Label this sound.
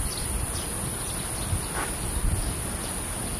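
insects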